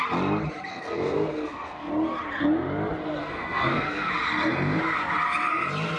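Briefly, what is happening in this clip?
A car spinning its tires hard: a steady tire screech.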